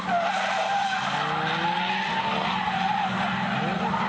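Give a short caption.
Car drifting in circles: a continuous wavering tyre squeal, with the engine revving up again and again underneath as the driver keeps the rear wheels spinning.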